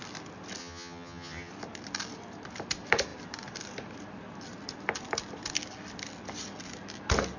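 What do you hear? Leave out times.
Hands rubbing seasoning into raw tri-tip steaks and turning them over on a ceramic plate: scattered wet slaps, rubbing and small clicks.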